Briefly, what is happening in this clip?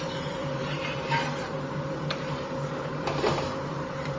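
Steel spoon stirring carrots and milk boiling in a metal pan for gajar ka halwa, with a few sharp clinks of the spoon against the pan. A steady hum with a constant tone runs underneath.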